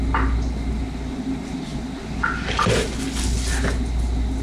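Raw ground-meat meatballs being rolled by hand and set into a frying pan: faint wet handling noises and one sharp knock about three seconds in, over a steady low hum.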